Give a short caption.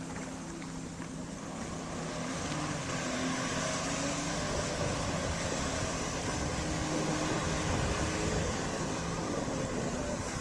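Sea-Doo RXP-X personal watercraft running on the water, mixed with wind on the microphone.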